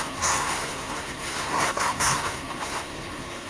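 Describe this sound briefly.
Marker tip scratching on paper in short, quick strokes, coming in clusters with brief pauses, as an area is coloured in. Faint.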